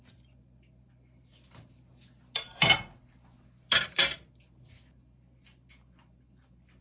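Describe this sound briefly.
Dishes and kitchen utensils clinking and knocking now and then.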